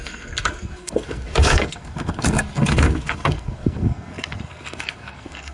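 A keyring jangling and clicking at a front-door deadbolt, then a few heavy thumps about one and a half and two and a half seconds in, the loudest sounds here.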